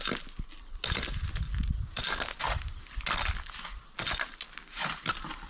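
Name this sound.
pickaxe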